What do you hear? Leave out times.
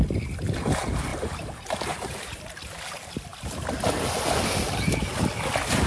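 Water splashing and churning as a large hooked fish thrashes at the surface, with wind buffeting the microphone.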